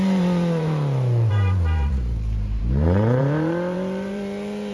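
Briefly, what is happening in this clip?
Toyota Premio's inline four-cylinder engine revved through an aftermarket remote-control valved exhaust.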